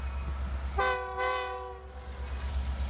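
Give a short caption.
Diesel locomotive approaching, its low engine rumble building steadily louder after an earlier rumble dies away.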